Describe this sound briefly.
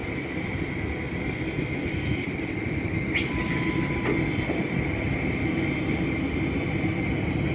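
Steady airport ground noise: a low rumble under a constant high whine.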